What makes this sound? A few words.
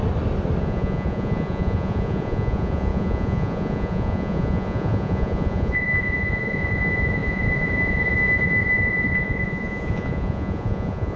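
bullet train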